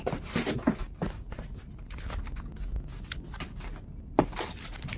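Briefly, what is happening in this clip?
Hand-handled packaging being unwrapped: rustling cardboard and foam.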